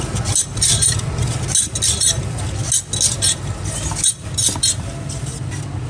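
Metal scoop scraping and clinking through a tray of cut sugarcane pieces, in bursts of clatter about once a second as the pieces are tipped into a plastic bag. The clatter stops about five seconds in, leaving a low steady hum.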